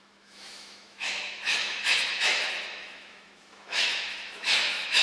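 A karateka performing kata: a series of sharp, forceful exhalations and snaps of the cotton gi, one with each technique. They come in two quick groups, four and then three, each dying away in the hall's echo.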